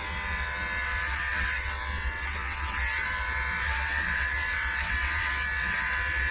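Electric dog grooming clipper fitted with a snap-on guide comb, running with a steady hum as it is pushed against the grain through the dog's coat.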